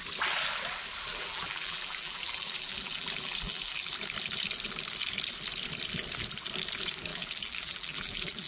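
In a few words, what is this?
frying oil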